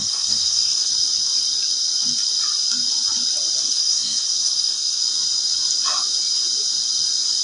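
Breadcrumb-coated potato bites deep-frying in hot oil, a steady high sizzle throughout. There are a few faint knocks from a metal slotted spoon moving in the pan.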